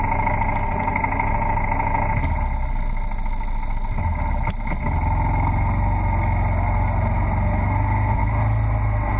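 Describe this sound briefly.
1983 Honda ATC200E Big Red three-wheeler's single-cylinder four-stroke engine running steadily as it churns through deep flood water. The engine note rises and falls a little with the throttle, and water washes around the wheels.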